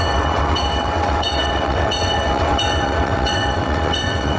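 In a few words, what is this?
freight train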